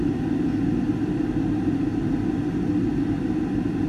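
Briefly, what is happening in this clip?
Steady low hum with no rhythm or breaks.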